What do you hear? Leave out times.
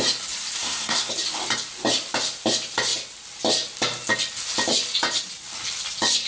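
Garlic sizzling in hot oil in a metal wok.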